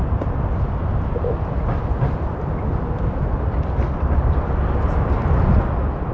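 Steady rumble of wind on the microphone and road noise while riding a Onewheel GT electric board along a paved path.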